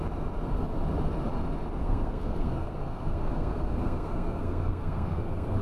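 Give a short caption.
Can-Am Spyder three-wheeled motorcycle riding at road speed: engine running steadily under a loud rush of wind over the microphone, the low engine note stepping up and down a few times.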